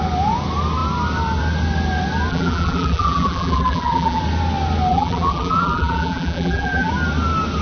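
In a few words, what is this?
siren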